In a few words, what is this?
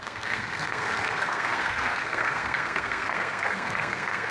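applause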